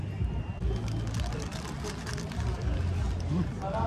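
City street ambience: a steady low traffic rumble with voices in the background, and a run of short sharp clicks about halfway through.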